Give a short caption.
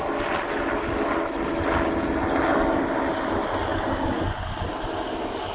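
A steady engine drone, holding a near-constant pitch with slight drift.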